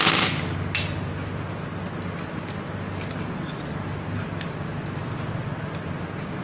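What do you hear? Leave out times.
Plastic LEGO bricks being handled and pressed onto a model.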